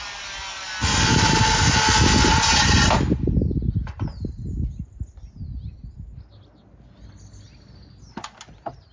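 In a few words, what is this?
power drill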